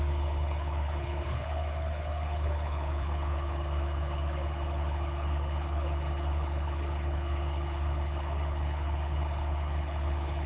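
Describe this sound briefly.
Bucket truck engine running steadily at idle while the Reach-All boom's hydraulics raise the bucket: a constant low engine drone with no change in speed.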